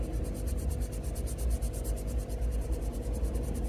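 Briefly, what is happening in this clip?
Faber-Castell Polychromos colour pencil rubbing on hot-press watercolour paper in rapid short shading strokes, a faint scratching.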